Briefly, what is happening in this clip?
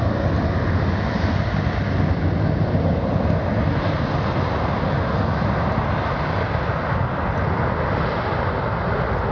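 Boeing 737's twin jet engines spooling up to takeoff power for the takeoff roll.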